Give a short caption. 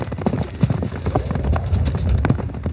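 Bison hooves clattering and thudding in quick, irregular strikes as the animals run out of a livestock trailer onto the ground.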